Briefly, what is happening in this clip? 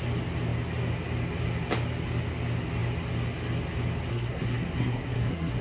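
Steady low mechanical hum of a running machine.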